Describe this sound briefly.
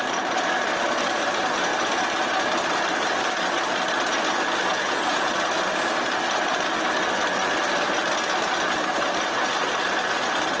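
Jinan Supertime SXA55 CNC H-beam bevelling machine running, its milling cutter head working the edge of the beam's flange. The machining noise is loud and steady and does not change.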